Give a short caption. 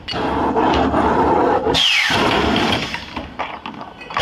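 Automated pneumatic machine pressing bearing inserts into cast-iron pillow block housings.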